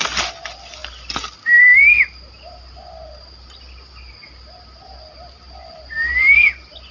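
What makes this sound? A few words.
bird lure whistle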